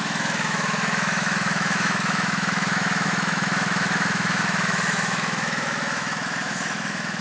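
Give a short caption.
Old four-stroke engine fitted to a late-1950s Lawn-Boy Loafer riding mower, running at a steady idle.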